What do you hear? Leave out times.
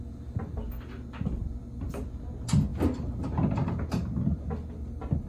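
Sheet-metal breaker panel cover being held and shifted against the panel while its screws are lined up, giving scattered metallic clicks and knocks.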